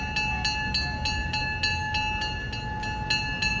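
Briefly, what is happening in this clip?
Train-show sounds from the Stockton Flyer kinetic sculpture: a steady, high whistle-like tone held throughout over a rapid, even clicking and a low rumble, ending abruptly.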